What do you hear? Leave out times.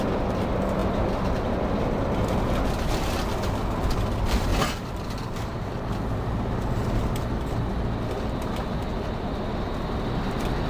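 Road and engine noise inside a motorhome's cabin at freeway speed: a steady rush and rumble with a low engine hum.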